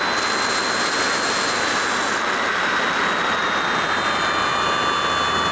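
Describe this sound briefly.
Electric motor and propeller of a Phoenix 1600 RC glider running under power, a steady whine that wavers slightly in pitch, over the rush of air past the wing-mounted camera.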